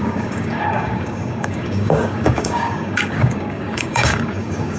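Serving spoon clinking and scraping against a stainless steel pot while bhel puri is scooped into plastic bowls: several sharp clinks, the loudest about two seconds in and again about four seconds in.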